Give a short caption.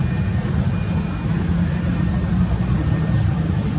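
Steady low rumble of an engine running.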